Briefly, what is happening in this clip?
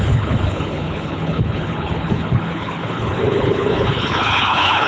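Steady engine and road noise of a car driving on a highway.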